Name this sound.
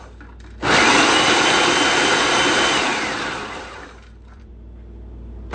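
food processor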